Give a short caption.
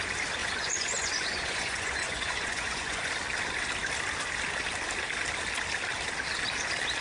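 A stream running and trickling steadily, with a few brief high bird chirps scattered through it.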